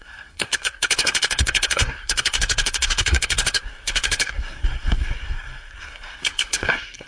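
Paintball marker firing close by in rapid strings of shots, about a dozen a second, in two long bursts in the first half, then single shots and short strings.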